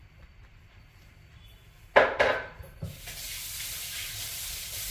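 Two loud clattering knocks about two seconds in, then water running steadily from a kitchen tap from about three seconds on.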